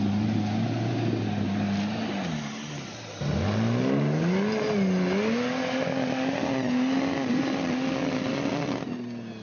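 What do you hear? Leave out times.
Off-road buggy's engine revving hard as it claws up a steep dirt slope under load, the pitch repeatedly rising and falling with the throttle. The sound breaks off abruptly and resumes a couple of times.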